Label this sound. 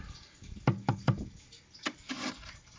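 spoon scraping frost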